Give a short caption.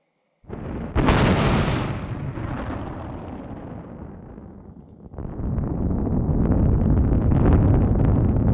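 Onboard audio from a Rocket Lab Electron booster during stage separation.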